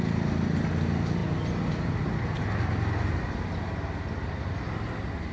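A motor vehicle's engine running: a low, steady drone that slowly fades away over the few seconds.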